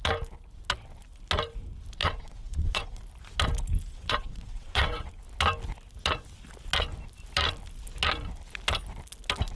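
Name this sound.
spud bar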